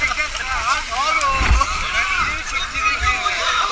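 Several rafters' voices chattering and calling back and forth, not close to the microphone, over a low rumble, with one dull thump a little before halfway.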